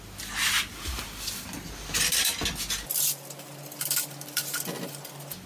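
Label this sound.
antenna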